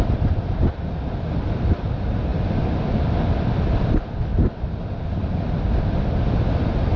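Wind noise from a paraglider's airflow rushing and buffeting over an action camera's microphone in flight, thinning near the end.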